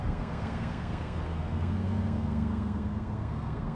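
A vehicle engine running with a steady low hum that grows stronger about two seconds in, over general street noise.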